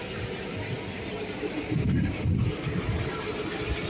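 Steady wash of harbour water and wind. About two seconds in come two short, low rumbles.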